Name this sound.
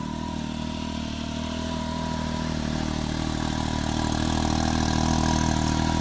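UTV engine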